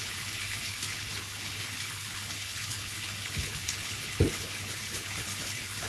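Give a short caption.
Food sizzling steadily on a tabletop hotpot-and-grill pan, with a few sharp clinks of utensils.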